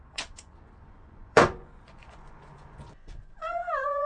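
Painter's tape being handled: two small clicks, then one sharp snap about one and a half seconds in. Near the end a man starts singing in a high voice, the notes sliding downward.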